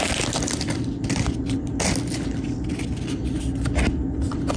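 A trading-card pack wrapper crinkling as it is torn open, dying away within the first second. A few faint rustles and taps of cards being handled follow.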